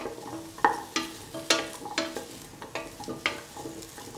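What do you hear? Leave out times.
Potato and carrot pieces being stirred and sautéed in oil in a stainless steel pan: frequent irregular clicks and scrapes of the utensil against the metal over a light sizzle, with a steady hum underneath.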